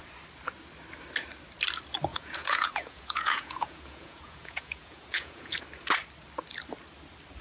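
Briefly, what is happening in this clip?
Close-miked wet mouth sounds of a lollipop being sucked and eaten: short smacks and clicks in clusters.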